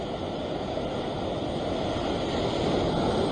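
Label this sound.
ocean waves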